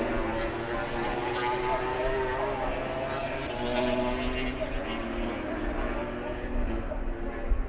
Silverstone Circuit, Towcester, UK - British Motorcycle Grand Prix 2018 ... moto grand prix ...
British Motorcycle Grand Prix 2018 ... moto grand prix ... qualifying one ... maggotts ... lavalier mics clipped to baseball cap ...
25 August 2018, ~14:00